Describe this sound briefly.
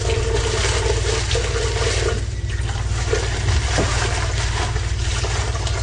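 Kitchen tap running into a bowl of leafy greens in a stainless steel sink, the water splashing over the vegetables as they are rinsed by hand. A few light knocks stand out over the steady flow.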